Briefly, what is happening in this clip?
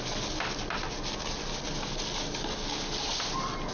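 Plastic bubble wrap crinkling and rustling as it is pulled off a small plastic satellite speaker.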